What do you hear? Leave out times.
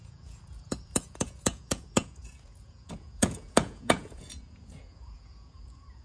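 A knife chopping on a wooden board: sharp knocks in quick runs of several strokes with short pauses.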